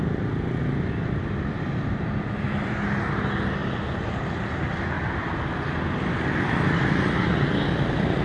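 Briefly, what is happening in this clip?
Urban road traffic: cars and motorcycles running past in a steady hum.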